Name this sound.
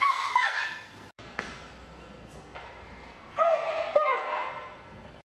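human voice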